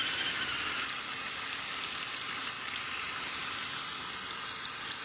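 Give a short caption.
RC scale crawler's electric motor and geared drivetrain whining at full throttle as the wheels spin in mud, the truck stuck.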